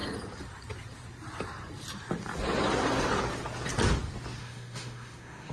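A door shutting with one sharp knock about four seconds in, after stretches of soft rustling and handling noise.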